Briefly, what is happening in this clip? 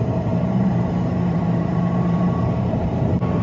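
Car driving on a highway, heard from inside the car.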